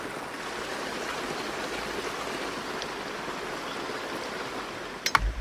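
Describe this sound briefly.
A forest stream and small waterfall running with a steady rush of water.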